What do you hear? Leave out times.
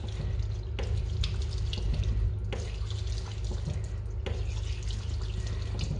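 Water running from a chrome tap into an Armitage Shanks undercounter ceramic basin and down the drain. It starts suddenly at the outset and runs steadily, with a few very short breaks.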